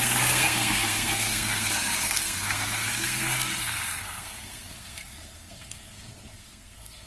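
Toyota Rush compact SUV driving past on a muddy dirt road, with its engine hum and tyre hiss loud at first. The sound fades after about four seconds as the SUV pulls away up the road.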